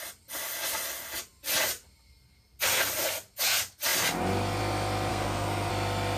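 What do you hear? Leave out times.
Compressed-air blow gun fired in short hissing blasts, blowing dust out of drilled holes.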